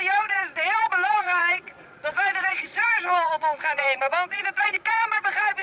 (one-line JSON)
{"title": "15O - Occupy Den Haag, Plein, speech Jessica", "date": "2011-10-15 14:00:00", "latitude": "52.08", "longitude": "4.32", "altitude": "9", "timezone": "Europe/Amsterdam"}